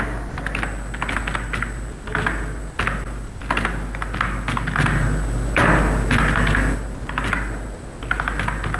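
Typing on a computer keyboard: irregular runs of quick keystrokes, with one sharper key click about five and a half seconds in.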